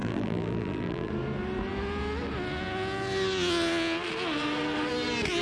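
Two racing motorcycles at high revs under full throttle, coming closer along the straight. The engine note climbs and drops briefly several times as they shift up, growing louder and brighter as they near.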